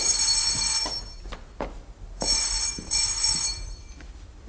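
Landline telephone ringing: two rings about a second long each, the second with a brief break in it.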